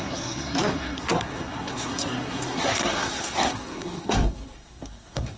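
Someone getting into a Subaru Impreza WRX STI hatchback, with a series of knocks and clicks. The driver's door shuts with a heavy thud about four seconds in, the loudest sound here.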